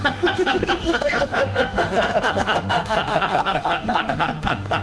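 People laughing, a long run of quick, overlapping chuckles.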